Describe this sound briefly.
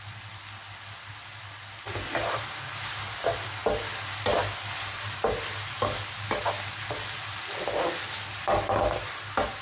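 Marinated chicken pieces sizzling in ghee in a nonstick frying pan.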